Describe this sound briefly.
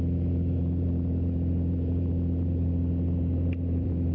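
Engine and propeller of a small jump plane droning inside the cabin, a loud, steady low hum with several held tones.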